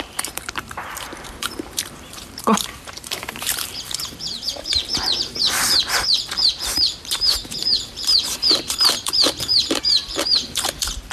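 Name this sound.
bird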